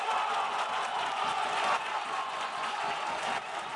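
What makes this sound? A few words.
crowd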